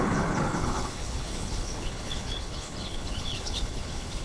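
Outdoor ambience with small birds chirping over a steady hiss, and one sharp click near the end: a golf club striking a ball.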